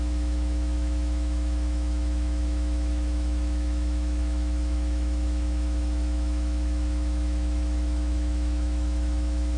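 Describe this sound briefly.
Steady low electrical mains hum, with several fainter higher tones above it and a faint hiss, unchanging throughout.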